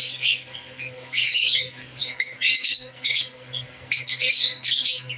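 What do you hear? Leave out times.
Caged lovebirds chattering.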